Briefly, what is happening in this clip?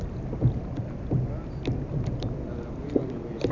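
Water sloshing against a sit-on-top kayak hull over a steady low hum, with wind on the microphone. Many small sharp clicks and knocks come from hands working a hook and bait close by.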